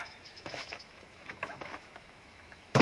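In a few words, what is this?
rooster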